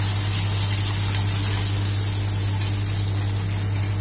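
Liquid poured from a bowl into a hot pan of frying goat meat, with a steady gushing and sizzling as it spreads through the pan.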